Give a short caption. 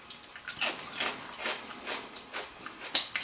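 A person biting into and chewing a thick, tough potato cracker.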